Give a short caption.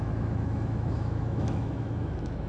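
Steady engine and road noise heard from inside a moving bus, the engine note shifting a few times as it speeds up and slows.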